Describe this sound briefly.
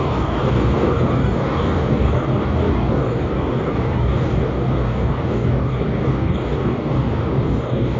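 Steady low engine-like rumble with a constant hum, like traffic or motor noise.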